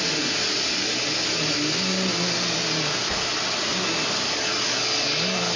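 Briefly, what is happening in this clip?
Vacuum cleaner running on carpet, a steady motor hum with a loud airy hiss.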